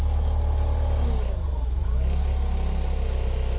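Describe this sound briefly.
Yale forklift engine running, its speed rising and falling again and again as a log on the forks is eased onto the sawmill.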